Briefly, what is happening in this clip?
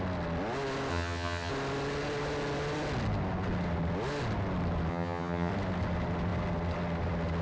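Dirt bike engine heard close up from the bike as it is ridden around a dirt track, revving up and dropping back over and over as the rider opens and closes the throttle through the turns, with wind rushing over the microphone.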